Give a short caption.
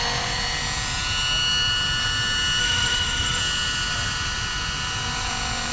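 Minicopter Heli-Baby electric RC model helicopter, powered by a Plettenberg electric motor, flying past in steady flight with a high whine made of several steady tones.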